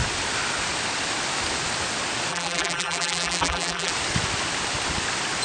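Steady rush of water from a small waterfall at a pond, with a few faint thuds of feet on concrete from burpees. Near the end, two short high beeps from an interval timer.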